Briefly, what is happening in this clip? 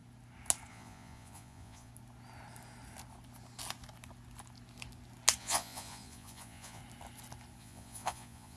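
Scattered sharp plastic clicks and crackles from a Blu-ray case being handled and opened, about a dozen spread irregularly, over a steady low hum.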